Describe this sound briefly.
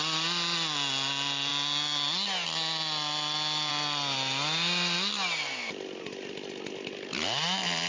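80cc-class two-stroke racing chainsaws run wide open and cut through a timber cant. The engine pitch sags each time a saw loads into the wood and climbs again as it breaks through, over and over, as one saw after another makes its cuts.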